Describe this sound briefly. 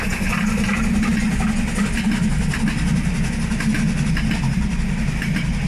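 Harz narrow-gauge steam train passing close by at a level crossing: a heavy low rumble with quick clattering of wheels and wagons on the rails.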